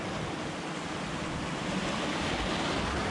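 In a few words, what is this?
ocean surf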